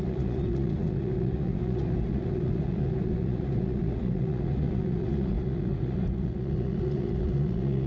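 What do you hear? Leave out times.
Cabin noise of an Airbus A320 moving on the ground from the gate: a steady low rumble with a constant hum.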